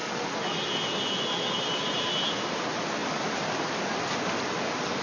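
Heavy rain pouring onto a flooded street: a steady, even hiss of rain falling into standing water.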